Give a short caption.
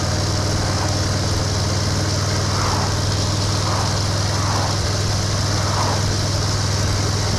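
1930 BSA 770 cc V-twin motorcycle engine running steadily under way at about 40 mph.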